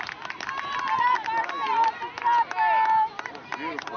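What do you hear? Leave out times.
Indistinct shouts and calls from players and sideline spectators across a soccer field, voices rising and falling in pitch, some calls held briefly.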